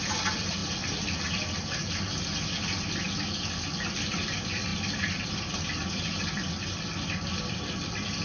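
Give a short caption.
A steady rushing kitchen noise, with a few light clinks now and then.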